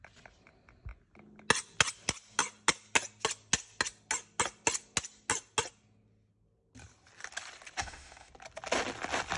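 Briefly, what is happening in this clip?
Close, dense crackling and slapping of dough being mixed and kneaded by gloved hands.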